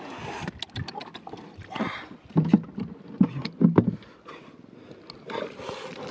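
Hands digging and scraping in wet mud, with scattered clicks and squelches, and a few short low grunts in the middle.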